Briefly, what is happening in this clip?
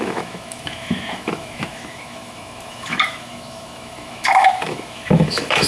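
Light kitchen handling sounds of a glass, a plastic straw and a half-and-half carton on a granite counter: a few faint clicks.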